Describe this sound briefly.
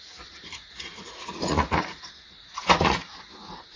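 Handling noise from a GE refrigerator control circuit board being turned over in the hands.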